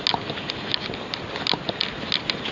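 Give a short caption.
Footsteps crunching on a stony dirt mountain path.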